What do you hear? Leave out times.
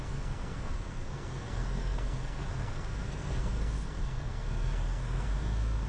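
Cabin sound of a 2024 Chevrolet Colorado ZR2 Bison crawling slowly over rocks on a steep hill climb: a steady deep rumble from its 2.7-litre turbo four-cylinder and tyres working over rock, with a few knocks from the bumps.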